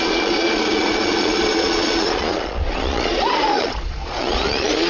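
RC boat's electric drive motors spinning 3D-printed screw propellers, a steady high whine for about two seconds, then sweeping up and down in pitch twice.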